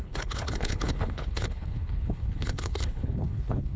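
Wind buffeting the microphone in a heavy, steady low rumble, broken by two quick runs of sharp crackles, the first about half a second in and the second shortly before the end.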